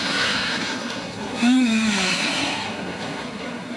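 A person's short, wordless hum or sigh that falls in pitch, about two seconds in, over a steady low background hum.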